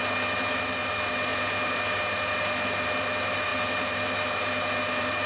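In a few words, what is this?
lathe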